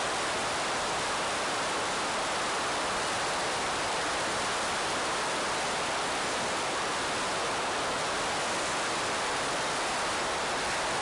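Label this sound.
wind noise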